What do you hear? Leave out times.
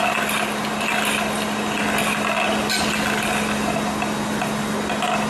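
Low-temperature gamma-type Stirling engine on a cup of hot water, turning slowly after a hand start.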